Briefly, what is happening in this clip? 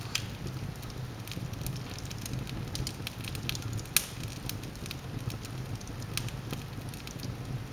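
Wood fire burning in an open fireplace, logs crackling with sharp, irregular pops over a steady low rumble.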